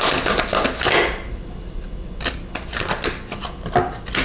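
A tarot deck being shuffled by hand: a fast run of card clicks that stops about a second in, then a few separate snaps and taps as cards are drawn and laid on the table.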